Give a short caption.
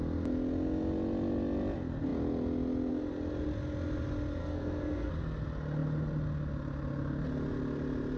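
KTM 350 EXC-F's single-cylinder four-stroke engine under way off-road.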